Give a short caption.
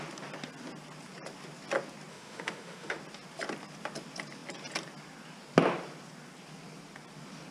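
Metal and plastic parts of a desktop computer case clattering and knocking as it is taken apart by hand.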